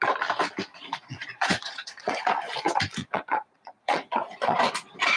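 Cardboard blaster box of trading cards being pulled open and its card packs handled: an irregular run of rustles, crinkles and sharp taps, a few of them louder.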